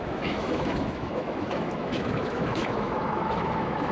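Wind buffeting the microphone and water slapping around a small boat's hull, with a few light knocks. A faint steady hum comes in about halfway through.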